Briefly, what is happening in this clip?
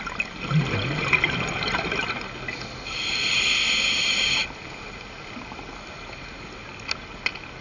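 Scuba regulator breathing underwater.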